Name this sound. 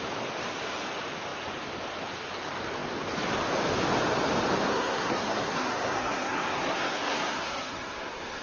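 ocean waves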